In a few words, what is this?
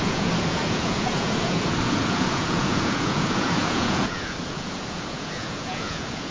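river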